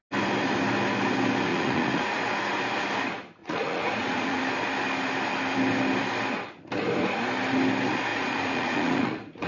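Bajaj FX7 mixer grinder running with its steel jar, churning the semi-frozen jackfruit ice cream mixture. The motor runs in bursts of about three seconds, cut off briefly three times as the knob is worked.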